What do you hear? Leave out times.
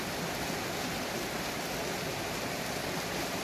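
Stream water rushing steadily.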